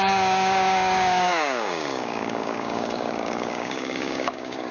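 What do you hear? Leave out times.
Stihl two-stroke chainsaw running at full throttle, cutting a lap notch into a squared timber beam. It makes three long cuts.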